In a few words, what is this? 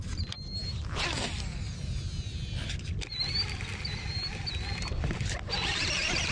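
outboard motor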